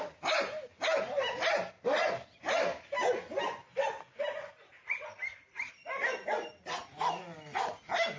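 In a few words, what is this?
dog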